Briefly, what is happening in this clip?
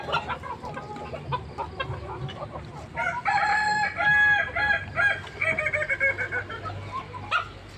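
Kukuak balenggek (kokok balenggek) roosters crowing, the West Sumatran breed kept for its long crow of many stepped syllables.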